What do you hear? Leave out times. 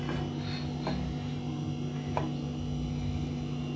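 A steady low electrical hum, with a few faint clicks as a spatula scoops pilau rice onto a plastic plate.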